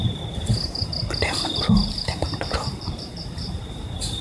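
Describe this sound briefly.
Night insects calling in chorus.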